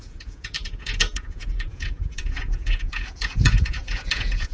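Light metallic clicks and scratches of a small carburetor bowl drain screw being put back and threaded in by hand, with a soft low bump about three-quarters through.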